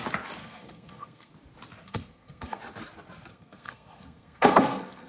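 Trading-card packs and their cardboard box being handled on a table: light rustling and scattered taps, with a louder rustle of the foil packs about four and a half seconds in.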